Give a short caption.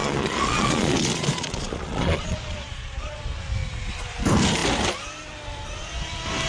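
Traxxas XRT 8S RC truck's brushless electric motor and drivetrain whining up and down in pitch as the throttle is blipped and held, with tyres tearing over loose gravel. Several hard thuds from jumps and landings.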